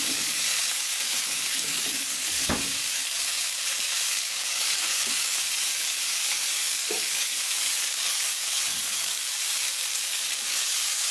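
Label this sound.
frying food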